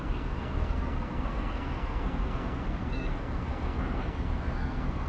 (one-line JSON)
{"title": "Calais, ferry docks", "date": "2009-04-15 21:23:00", "description": "Calais, parking facing the ferry docks. Zoom H2.", "latitude": "50.96", "longitude": "1.85", "timezone": "Europe/Berlin"}